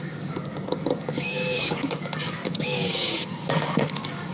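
Cordless electric screwdriver running in two short bursts of about half a second each, driving screws into a multimeter's plastic case. Its motor whine rises and falls as each screw seats. A couple of sharp clicks come near the end.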